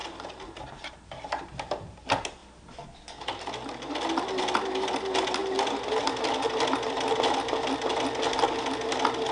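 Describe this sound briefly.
A few sharp scissor snips through fabric.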